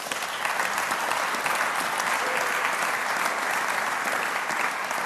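Large audience applauding: many hands clapping that starts at once, holds steady and begins to ease off near the end.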